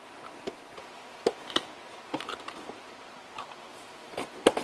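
Hand-held mandoline slicer cutting potatoes: a few short, irregular scraping clicks as the potato is pushed across the blade, with a quick cluster of strokes near the end.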